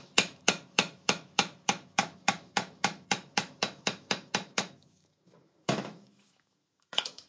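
Hammer tapping a screwdriver into a plug in the main bearing cap housing of a Mini Cooper S N14 engine, about three even blows a second, knocking the plug out. The tapping stops about four and a half seconds in, followed by two separate clunks.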